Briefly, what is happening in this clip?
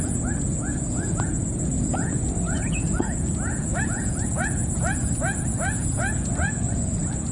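An animal calling over and over.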